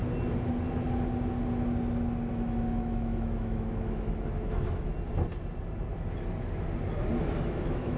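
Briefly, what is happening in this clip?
Volvo B7TL double-decker bus under way, heard inside on the upper deck: engine and drivetrain running with a low rumble and a whine that climbs in pitch several times and drops back.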